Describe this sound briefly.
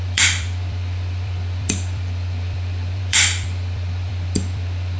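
A 3D-printed solid PLA bistable compliant switch being flexed by hand between its two stable states in a lifecycle test.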